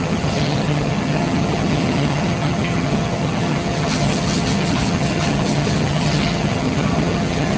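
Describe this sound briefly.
Steady hum and rush of a commercial kitchen's gas burners and extraction.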